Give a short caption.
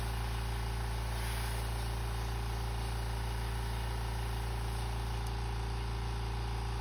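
Airbrush spraying paint with a steady hiss while an air compressor runs with a low, even hum.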